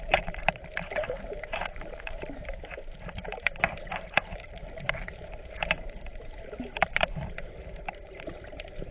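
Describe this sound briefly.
Muffled underwater sound heard through a camera held below the surface on a coral reef: a steady wash of moving water with many sharp, scattered clicks.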